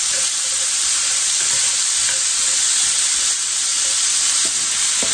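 Diced raw potatoes frying in hot oil in a skillet: a steady sizzle as they are stirred and pushed around with a wooden spatula, with a few light knocks of the spatula against the pan in the second half.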